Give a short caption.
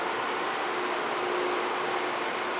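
Steady rushing room noise.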